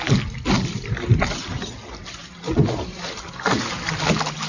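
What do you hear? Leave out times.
Small waves lapping and slapping against the hull of a Sunfish sailboat under way, with irregular splashes close to the stern.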